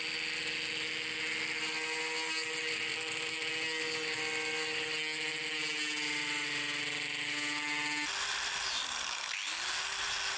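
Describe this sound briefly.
Electric shop tools running one after another, each a steady motor whine that changes abruptly to the next, the pitch sagging briefly when the tool bites. First a metal lathe turns a brass fitting.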